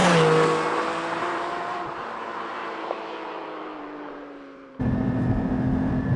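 Porsche 718 Cayman GT4's naturally aspirated 4.0-litre flat-six going past at speed with a sudden loud rush, its engine note then sinking slowly in pitch and fading as the car moves away. About four and a half seconds in, the sound switches to the same engine heard inside the cabin, running steadily with a low rumble.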